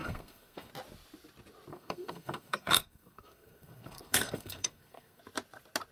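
Metal door latch and hasp being worked by hand: a string of sharp metallic clanks and clicks, the loudest about halfway through.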